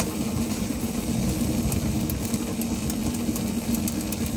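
Wood stove burning, a steady rumble from the firebox with scattered sharp crackles.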